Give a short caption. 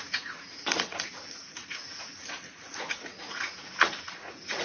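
Close-miked eating of cooked chicken pieces by hand: open-mouthed chewing and smacking, with many irregular sharp wet clicks and small crunches.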